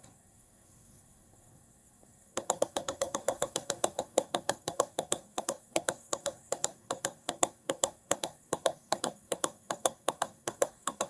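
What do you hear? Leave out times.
Plastic buttons of a handheld iCarsoft LR V1.0 diagnostic scan tool clicking under a fingertip. A few single presses come first.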